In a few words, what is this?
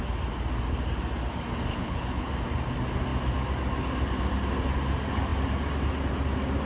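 diesel locomotive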